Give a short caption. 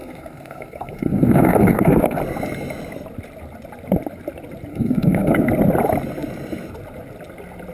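Scuba diver breathing through a regulator underwater.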